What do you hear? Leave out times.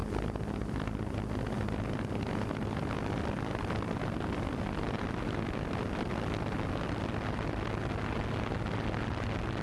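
F550 hexacopter's six motors and propellers running steadily in flight, a constant low hum, with wind rushing over the onboard microphone.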